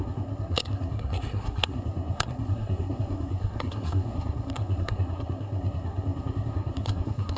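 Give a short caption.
Honda Transalp's V-twin engine running steadily under way on a rough dirt track.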